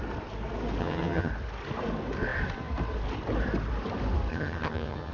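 Double-bladed kayak paddles dipping and pulling through the water in a steady rhythm, about one splash a second, over water rushing along a tandem sit-on-top kayak's hull. Wind buffets the microphone with a low rumble.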